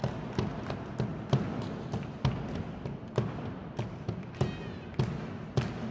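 Marching bass drum struck with mallets in a steady beat, about two strong hits a second with lighter strokes in between.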